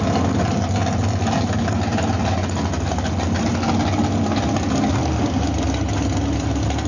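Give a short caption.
Naturally aspirated 598-cubic-inch Ford big-block V8 of a Pro Stock drag car idling, with a few short surges of louder noise.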